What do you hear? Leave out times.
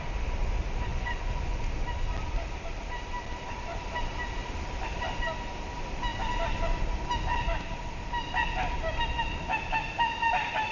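Swans calling in flight.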